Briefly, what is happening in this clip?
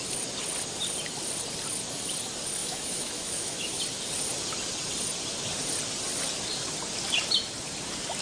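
Steady sound of moving water.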